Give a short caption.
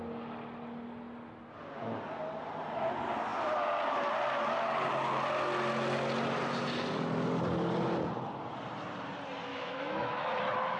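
Audi RS6's twin-turbo V8 running hard on a race track: the engine note climbs in pitch under acceleration.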